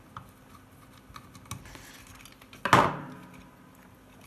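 Screwdriver working a small screw out of the circuit board inside a Dunlop Cry Baby wah pedal's housing: faint scattered clicks and scrapes. About three seconds in, one sharp, loud knock that rings briefly.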